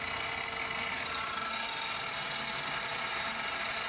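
Central Machinery mini milling machine running, its spindle motor giving a steady whine while the Arduino-driven stepper motor traverses the table back half an inch at a faster feed after the cut. The sound brightens about one and a half seconds in.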